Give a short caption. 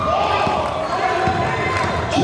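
Basketball dribbled on a gym's hardwood court during live play, with indistinct shouting from players and spectators echoing in the large hall.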